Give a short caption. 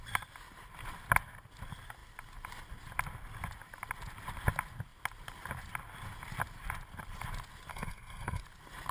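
Skis scraping and swishing over cut-up snow through a run of turns, with sharp knocks now and then.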